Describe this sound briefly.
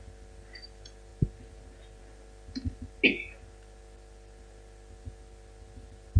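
Handheld microphone handling noise: a scatter of low thumps and knocks as the microphone is taken up and held, over a faint steady electrical hum of the PA line.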